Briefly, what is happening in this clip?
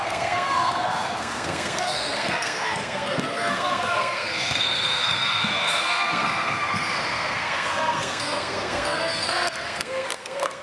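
Basketball game sounds in a gym: a ball bouncing on the hardwood, players' footfalls and indistinct shouting from players and spectators, all echoing in the hall.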